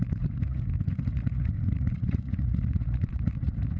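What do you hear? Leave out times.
Wind rumble on an action camera's microphone and tyre noise as a mountain bike rolls along a gravel track, with scattered rattles from the stones.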